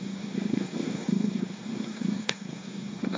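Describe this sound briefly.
A tabby cat purring while being stroked, the low purr swelling and fading in short pulses.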